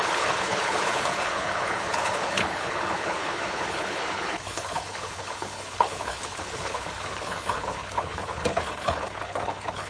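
Potato fries deep-frying in hot oil: a loud, steady sizzle of bubbling oil that eases somewhat about halfway through, then continues with many small crackles and pops.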